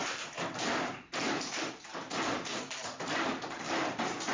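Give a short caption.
A class of children drumming their hands on their desks.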